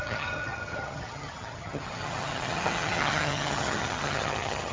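Street traffic on a wet road: a short steady tone at the start, then a heavy vehicle passes from about two seconds in, its low engine drone and tyre hiss swelling and fading away.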